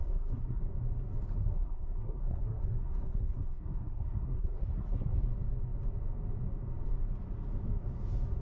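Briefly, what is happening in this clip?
Steady low road and tyre rumble inside the cabin of a Tesla Model X electric SUV cruising at about 35 mph, with no engine note.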